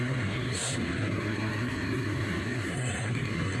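Steady low hum and hiss inside a car cabin, typical of an idling engine and blower, with a brief hiss about a second in.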